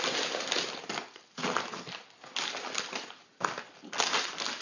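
Crinkling of a Doritos bag in several bursts as it is handled and tipped to pour chips onto a paper plate.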